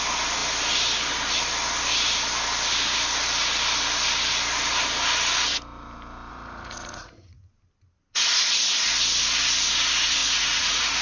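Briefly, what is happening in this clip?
Airbrush spraying red paint onto a crankbait's belly.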